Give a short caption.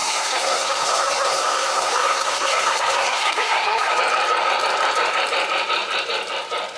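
Lionel model train running on three-rail tubular track: a steady electric motor whine with the wheels rattling and clicking over the rails.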